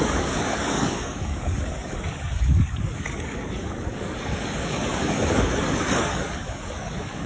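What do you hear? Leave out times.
Ocean surf washing onto a beach, with wind gusting and rumbling on the microphone.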